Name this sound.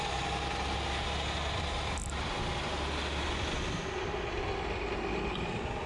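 bus engine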